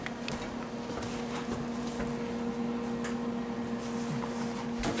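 Light clicks and taps as a baked pot pie in its metal pie tin is handled with a knitted oven mitt, over a steady hum. A louder knock comes near the end.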